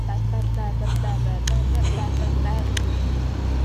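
Young women's voices chattering and laughing, indistinct, over a steady low rumble of road traffic; the voices fade out about three seconds in while the rumble carries on.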